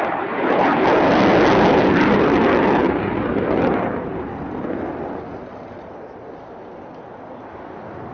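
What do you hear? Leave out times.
Fighter jet engine noise.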